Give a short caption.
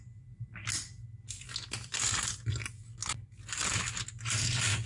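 Crisp dried orange slices dropped and pressed into a glass jar: scattered light clicks and taps against the glass.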